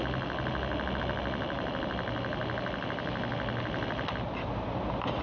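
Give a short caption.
Passenger train approaching through the station.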